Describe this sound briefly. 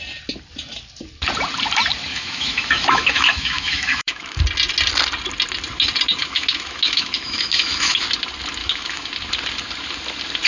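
Whole spices and dried red chillies crackling and sizzling in hot oil in a large aluminium kadai, stirred with a spoon.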